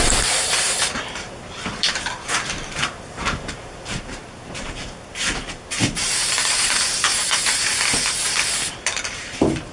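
Mostly near silence with a few faint clicks, then about six seconds in a faint, steady hiss from an aerosol can of copper spray paint that lasts about three seconds and cuts off suddenly.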